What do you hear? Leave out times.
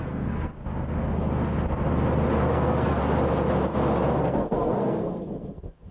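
Mack road train with two tanker trailers driving past at highway speed.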